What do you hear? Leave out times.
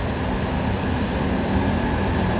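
EF65 electric locomotive moving off slowly, a quiet steady running hum and rumble.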